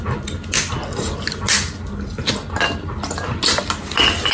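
Eating at a seafood table: a few sharp clicks and crackles of cooked lobster shell being picked apart by hand, with chewing. The clicks come singly about a second apart, with a small cluster near the end.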